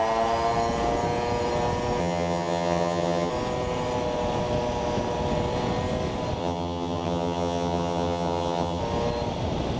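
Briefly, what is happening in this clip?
Small moped engine running under way.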